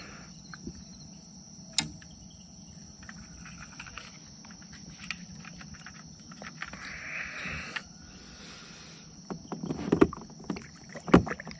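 Scattered knocks and clicks of a caught bass and gear being handled in a kayak while the fish is weighed, with a short rustle about seven seconds in and one loud thump about eleven seconds in. A steady high-pitched chorus of crickets runs underneath.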